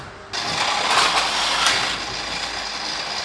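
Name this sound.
drill press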